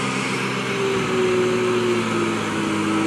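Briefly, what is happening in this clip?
Loaded Tata truck's diesel engine pulling hard up a dirt slope. It grows louder as the truck approaches, its note sagging slowly as the revs drop under the load.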